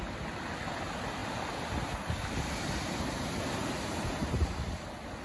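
Ocean surf breaking on a rocky coast, a steady wash of noise that sets in abruptly a moment in, with wind buffeting the microphone.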